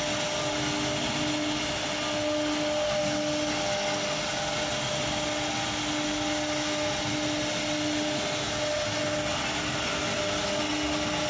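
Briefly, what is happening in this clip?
Wood CNC router spindles running during a test run: a steady motor whine and hiss, with a hum that keeps breaking off and coming back.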